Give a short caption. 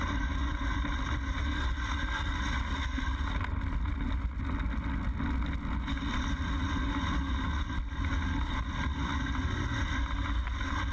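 Mountain bike rolling over dirt singletrack, heard from a camera mounted on the bike: steady wind buffeting on the microphone over the rumble and rattle of tyres and frame, with a handful of sharp knocks from bumps in the trail.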